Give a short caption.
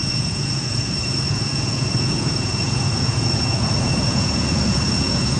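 Cicadas in the trees keep up a steady, unbroken high-pitched drone over a constant low rumble.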